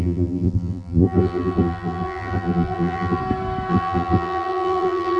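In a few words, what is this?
train horn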